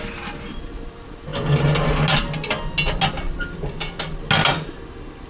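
A metal pan scraping into the oven of a rusty sheet-steel wood-burning stove, then the steel oven door and its latch clanking shut: sharp metallic clanks, a loud one a little before halfway and a double clank near the end.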